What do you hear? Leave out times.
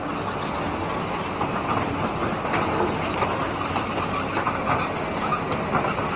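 Caterpillar 320D excavator's diesel engine running steadily under working load, with repeated knocks and clatter of stones and the steel bucket as it dumps and digs rubble.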